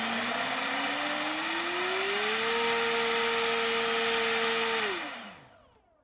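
NTM Propdrive 3842 1300 kV brushless motor spinning an APC 8x10 gas propeller on a 4-cell LiPo, run up on a thrust stand: a loud prop buzz with a motor whine that rises steadily as the throttle comes up, holds at full throttle for about two and a half seconds, then falls away as it spins down and stops about five and a half seconds in. The high-pitch 8x10 prop sounds distinctly different and loads the motor heavily, drawing much more current.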